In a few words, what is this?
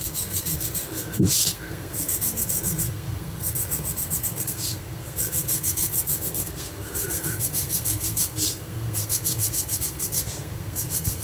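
pencil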